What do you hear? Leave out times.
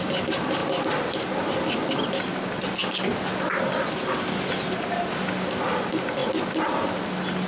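Bristle paintbrush dabbing and scrubbing acrylic paint onto paper: faint, quick taps and scratches in three spells.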